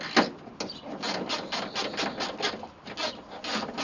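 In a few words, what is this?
plastic trim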